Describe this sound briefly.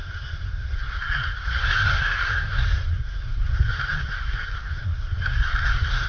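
Wind rushing over a GoPro Hero3 microphone with the hiss and scrape of skis on snow during a downhill run, a steady deep rumble under a hissing scrape that swells and fades.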